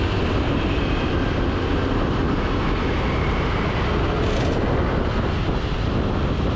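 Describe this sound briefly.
City road traffic heard from a moving motorbike: a dense, steady wash of engine and tyre noise.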